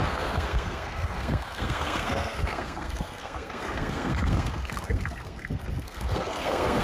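Water sloshing and lapping around a swimming African elephant, building to heavier splashing near the end as it surges up out of the water. Wind buffets the microphone.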